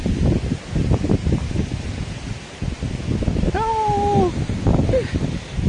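Wind buffeting a phone's microphone in rough, uneven gusts. About three and a half seconds in, a high voice calls out once, held for under a second, and a shorter call follows a second later.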